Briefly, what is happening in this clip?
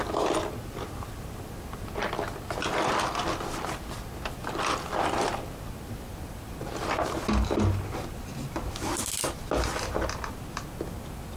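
LEGO set packaging and plastic parts bags being handled and torn open.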